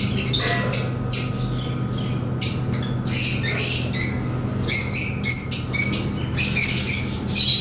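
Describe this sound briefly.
A flock of lovebirds chattering in rapid, shrill squawks and chirps, coming in bursts.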